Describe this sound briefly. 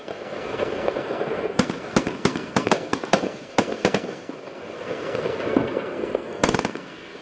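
Dominator Silky Sweet 25-shot fireworks cake firing: a rapid, irregular string of sharp bangs from shots launching and breaking overhead, over a hiss that swells and fades between volleys.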